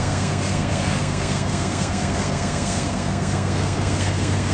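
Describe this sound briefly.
Chalkboard duster rubbing chalk off a chalkboard in faint, repeated wiping strokes, over a steady low hum.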